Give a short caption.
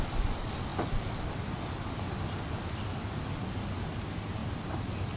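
Night insects, crickets, keeping up a steady high-pitched drone.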